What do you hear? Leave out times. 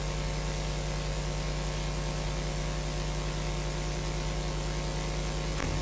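Steady low electrical mains hum over faint hiss.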